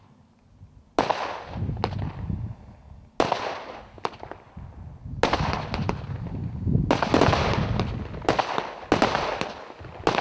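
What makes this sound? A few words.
fireworks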